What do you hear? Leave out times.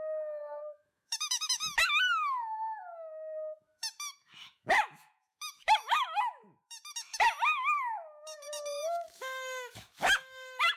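Small white dog howling, "singing".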